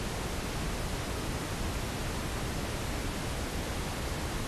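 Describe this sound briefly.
Recorded pink noise played back, captured through Midas Pro and Behringer XR18 'Midas Designed' mic preamps.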